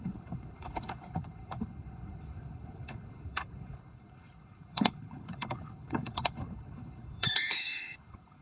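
Scattered light knocks and clicks, then about three-quarters of the way in a single loud metallic ring that dies away in under a second.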